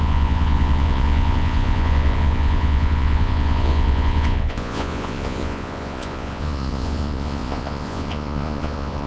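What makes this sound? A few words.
motorcycle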